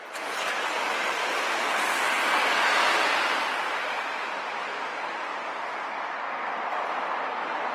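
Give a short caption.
City street traffic noise, with a vehicle passing close.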